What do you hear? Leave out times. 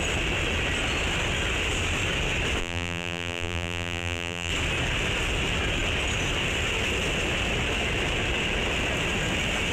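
Loaded coal hopper cars of a unit coal train rolling past close by: a loud, steady roar of steel wheels on the rails that doesn't let up.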